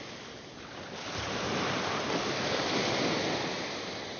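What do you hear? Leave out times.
Small Gulf of Mexico waves breaking and washing up onto a sandy beach.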